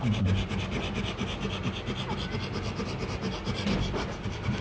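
Rubbing and rustling of dog fur close to the microphone as newborn Rottweiler puppies squirm and nurse against their mother, with a few soft low grunts about half a second in.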